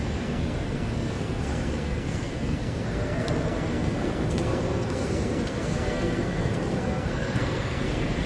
Cl., Medellín, Antioquia, Colombia - Iglesia Santo Cura de Ars
Iglesia con poca gente
Sonido tónico: Carros y motos pasando, Personas hablando.
Señal sonora: Bocina de motos, Sirena de un carro policial, Puerta de un cajón, Pasos.
Se grabó con el micrófono de un celular.